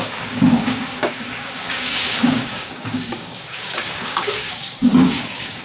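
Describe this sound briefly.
Chicken simmering in coconut milk in a metal wok, a steady bubbling hiss, while a silicone spatula stirs through it.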